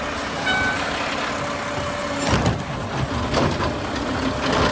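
Automated side-loader garbage truck running while its hydraulic arm lifts a wheeled trash cart, a steady engine noise with a brief whine and a couple of clanks about two and a half seconds in and a second later.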